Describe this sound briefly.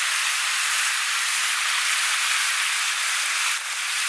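Steady rushing hiss of a flowing river, even throughout, with a few faint light ticks now and then.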